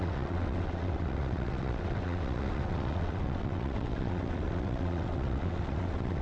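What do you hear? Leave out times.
Motorcycle engine running steadily while riding.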